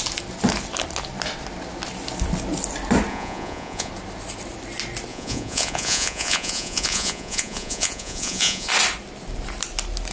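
Small scissors snipping a thin plastic bag, with the plastic crinkling as it is pulled open: a scattering of sharp snips and short rustles, the loudest about eight and a half seconds in.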